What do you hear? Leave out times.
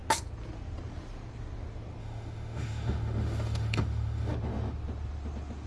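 Gloved hands working a stuck vacuum hose off the carburetor fittings.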